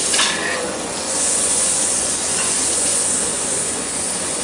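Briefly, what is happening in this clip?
A wood lathe in use, with a turning tool cutting into a spinning wooden vessel.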